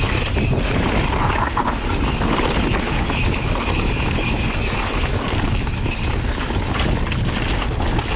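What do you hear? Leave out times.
Steady wind buffeting the microphone, a loud low rumble with the rush of a boat moving through water beneath it.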